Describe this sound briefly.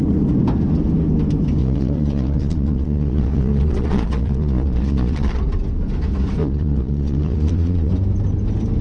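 Rally car engine heard from inside the cabin, running hard at high revs, its pitch rising and falling with throttle and gear changes. Scattered sharp knocks and clatters come from the car hitting the stage's surface.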